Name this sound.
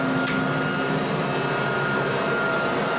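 vacuum cleaner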